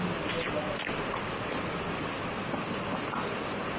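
A handful of short, sharp clicks, about five spread over the first three and a half seconds, over a steady background hiss.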